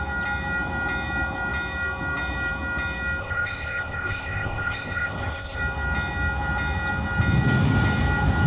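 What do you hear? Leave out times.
Level-crossing warning bell ringing steadily and evenly.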